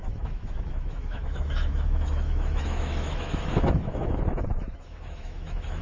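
Car engine running as the vehicle drives along, with a steady low rumble and a louder clattering jolt about three and a half seconds in; the level drops briefly just after.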